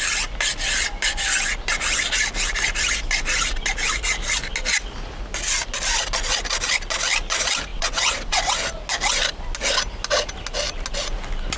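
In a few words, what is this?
scraping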